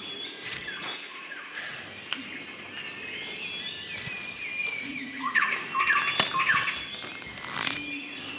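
Tropical rainforest ambience: a steady high-pitched insect drone with scattered bird calls, and a burst of chirping calls about five and a half seconds in. A few sharp clicks stand out over it.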